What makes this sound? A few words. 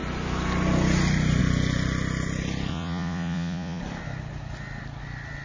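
vehicle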